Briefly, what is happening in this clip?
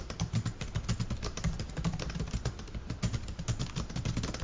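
Fast typing on a computer keyboard, heard close up.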